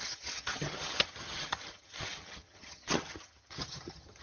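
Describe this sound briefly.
Bubble wrap crinkling and rustling as it is handled, with irregular crackles and small knocks, and a couple of brief pauses.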